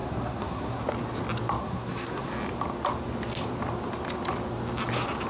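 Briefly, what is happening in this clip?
An electric skateboard with a battery on its deck rolling slowly over a concrete floor, with scattered small clicks and crunches.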